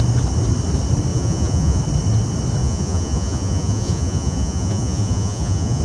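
Portable canister gas camp stove burning under a small metal pot, a steady low roar from the burner. Behind it, night insects keep up a steady high-pitched drone.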